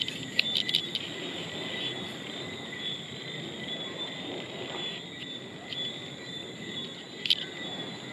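Nighttime insect chorus, crickets trilling steadily and high-pitched, with a few sharp clicks about half a second in and near the end. The sound cuts out for a moment at the very start.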